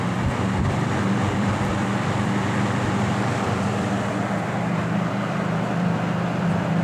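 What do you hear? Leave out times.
Vintage McGraw Edison box fan running.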